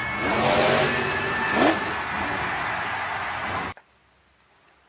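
Monster truck engine revving hard, with sharp rises in pitch about half a second and two seconds in. The sound cuts off suddenly about four seconds in, leaving near silence.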